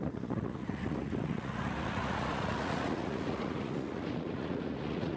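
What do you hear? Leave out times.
Ford Focus RS Mk2 turbocharged five-cylinder engine idling steadily through an aftermarket exhaust, with wind buffeting the microphone.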